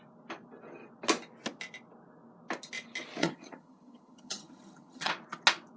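Scattered short knocks and clicks of a saucepan and its lid being handled on a gas stove, two of them close together near the end as the lid is lifted off. A low steady hum runs underneath.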